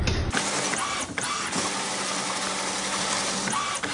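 Inkjet printer running faintly, giving three short motor whirs that rise and fall in pitch: two about a second in and one near the end.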